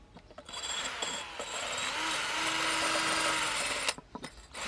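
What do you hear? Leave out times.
Cordless drill spinning a small wire wheel brush against the metal pipe stubs of a car coolant fitting, scouring off calcium deposits.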